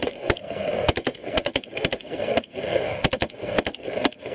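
A rifle fired on full automatic in short bursts of two or three rapid shots, mixed with single shots, several times a second.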